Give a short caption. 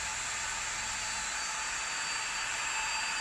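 Dremel rotary tool running at a steady high-pitched whine, with a small grinding stone grinding a fountain-pen nib held against it to shape the tip.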